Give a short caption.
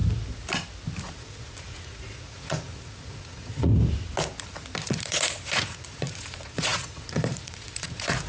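Soft slime being squeezed, poked and kneaded by hand, giving irregular sticky clicks and pops.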